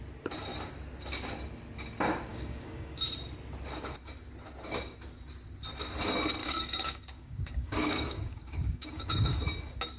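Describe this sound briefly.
Steel cylinder-head bolts clinking against each other and against the cylinder heads of a WD615 truck diesel as they are set into their bolt holes. It is a string of irregular metallic clinks, each with a short ring.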